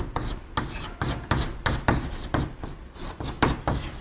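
Chalk writing on a blackboard: a rapid run of short scratching strokes, about four or five a second, as Chinese characters are written.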